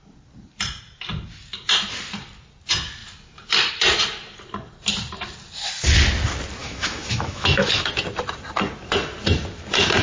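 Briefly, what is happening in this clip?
Metal clothesline arms and their plastic end caps being fitted into a metal wall bracket.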